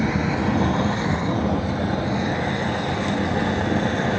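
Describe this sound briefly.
Handheld gas torch burning on the kindling to light a campfire.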